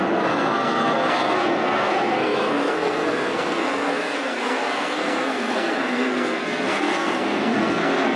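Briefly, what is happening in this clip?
A field of 410 sprint cars racing: several 410-cubic-inch V8 engines running together, their pitches rising and falling as the cars lift off and get back on the throttle through the turns.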